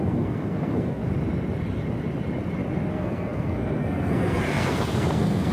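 Steady wind rushing over the microphone of a camera carried on a moving vehicle, mixed with the vehicle's running noise.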